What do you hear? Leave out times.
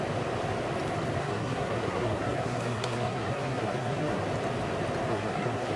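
Steady background hum and hiss of a room, even and unchanging, with no distinct sounds standing out.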